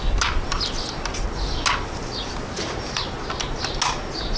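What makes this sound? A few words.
air rifle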